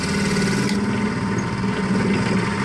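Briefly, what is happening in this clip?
Wood lathe running with a steady motor hum while a hand turning tool cuts a desert ironwood burl ring blank.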